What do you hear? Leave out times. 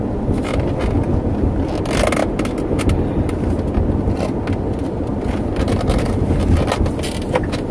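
Steady road and engine noise inside a moving car's cabin, with a few scattered short clicks and scrapes.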